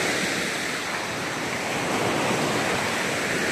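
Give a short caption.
Small waves breaking on a sandy beach.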